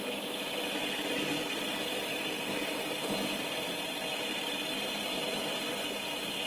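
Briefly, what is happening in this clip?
Power drill running a 10 mm diamond core bit into window glass, dry without cooling water.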